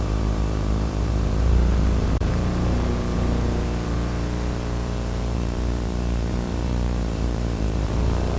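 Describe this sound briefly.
Steady tape hiss with a low electrical hum from a VHS cassette playing a stretch with no soundtrack.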